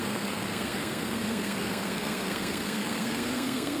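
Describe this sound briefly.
Loud, steady wind rushing over a hang glider's wing-mounted camera in flight, with a low drone that slowly rises and falls in pitch several times.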